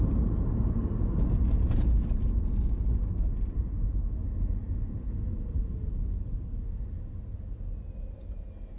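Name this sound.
car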